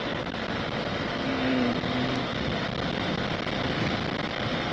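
Motorcycle running at highway speed, about 85 to 90 km/h, with a steady rush of engine and wind noise over a helmet-mounted microphone.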